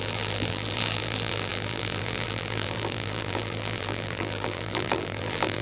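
Buttered bread sandwich sizzling steadily in butter on a hot non-stick tawa, with a few light clicks of a knife spreading butter on top near the end.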